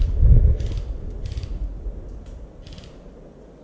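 Footsteps crunching on dry forest floor litter and gear rustling as an airsoft player moves. Heavy low thumps of handling noise come through in the first second, then a few short, separate crunches, with the sound getting quieter toward the end.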